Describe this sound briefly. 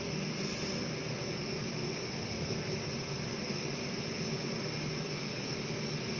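Portable gas burner screwed onto a gas canister, its flame burning with a steady hiss.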